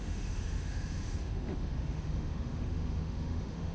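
Double-decker sleeper bus's diesel engine running as it reverses, a steady low rumble. A high hiss sounds over it for the first second and a half.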